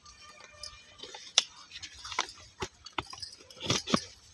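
A hand moving through brinjal plant leaves and stems makes scattered sharp clicks and crackles over a faint rustle. The loudest clicks come about one and a half, three and four seconds in.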